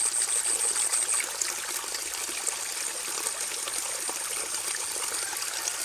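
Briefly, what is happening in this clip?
Wetland ambience: a steady hiss of trickling water.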